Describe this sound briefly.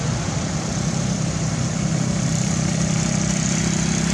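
A motor engine running steadily with a low hum, gradually growing louder.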